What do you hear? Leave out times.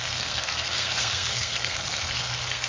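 Marinated chicken pieces deep-frying in hot oil in an iron kadhai.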